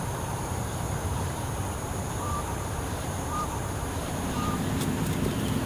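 Outdoor ambience: a steady high-pitched insect drone over a low rumble, with a bird giving three short chirps about a second apart midway through.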